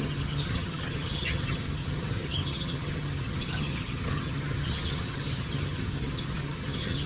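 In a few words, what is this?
songbird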